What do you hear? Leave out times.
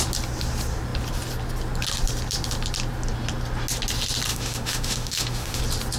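Plastic wrapper of a baseball card pack crinkling as it is handled and snipped open with scissors: a string of irregular crackles and sharp clicks, over a steady low hum.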